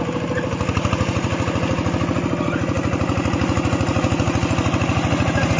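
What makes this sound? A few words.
tractor engine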